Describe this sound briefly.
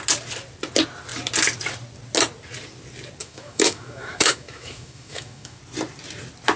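White slime squeezed and kneaded by hand, giving about a dozen sharp pops and clicks at irregular intervals as air trapped in it is pressed out.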